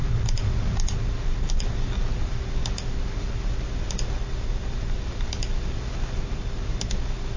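Computer mouse clicking: about seven sharp press-and-release clicks spaced irregularly a second or so apart, over a faint steady low hum.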